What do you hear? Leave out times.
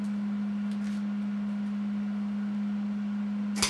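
Aluminum MIG welding with a spool gun feeding 4043 wire under argon.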